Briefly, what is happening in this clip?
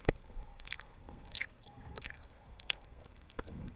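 Close-miked eating sounds: irregular sharp mouth clicks and smacks.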